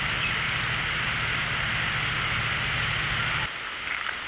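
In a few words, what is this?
footsteps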